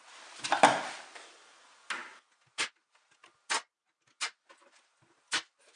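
A knock with a rustle about half a second in, then five short, sharp clacks roughly a second apart: a pneumatic brad nailer firing brads to fix carved beaded wooden trim.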